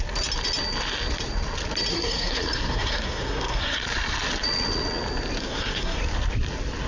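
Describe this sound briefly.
A bicycle ridden on an asphalt road: steady tyre and road rumble with wind on the microphone.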